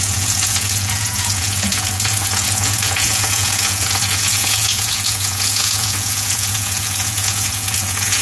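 Chicken cooking on the stove, sizzling with a steady crackle. A low hum runs underneath.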